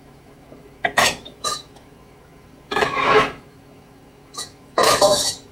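A chef's knife blade scrapes diced onion and celery across a plastic cutting board and into a stainless steel bowl. There are several short scrapes; the longest comes about three seconds in and the loudest about five seconds in.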